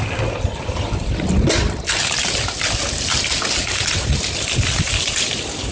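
Water from a hose gushing into a plastic jerry can and splashing over its side. A sharp knock comes a little under one and a half seconds in, and after it the rush of water is louder and steadier.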